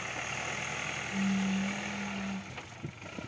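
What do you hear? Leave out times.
Escorts backhoe loader's diesel engine running steadily as the machine works the ground, carrying and pushing soil.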